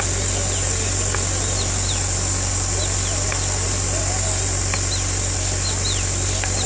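Crickets or other night insects trilling steadily over a constant low hum, with a few short falling chirps and faint distant voices.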